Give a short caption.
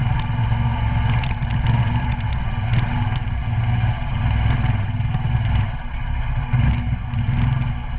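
Coleman CT200U mini bike's 196cc single-cylinder four-stroke engine running under way, its speed shifting a little with the throttle.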